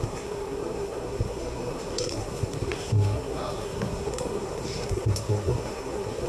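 A small child eating rice and chicken close to the microphone: soft chewing and mouth sounds, a few soft thumps and light clicks of a metal fork against a ceramic bowl, over a faint steady hum.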